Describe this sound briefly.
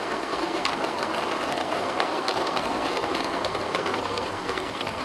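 Bachmann 00 gauge model train, a City of Truro locomotive with Mk1 carriages, running along sectional track.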